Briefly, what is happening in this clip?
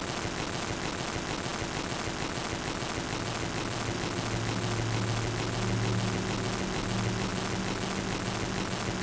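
Loud, steady rushing noise spread evenly from deep to very high pitches, with faint low humming tones that swell and fade. It is presented as a healing sound.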